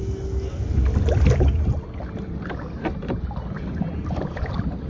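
Water lapping and ticking against a kayak hull, with many small irregular clicks. Low wind rumble on the microphone during the first two seconds, then it drops away.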